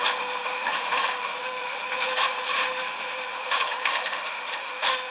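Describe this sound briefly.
Tractor engine running steadily with a held whine as it pulls a Bomford Dyna Drive ground-driven cultivator through the soil.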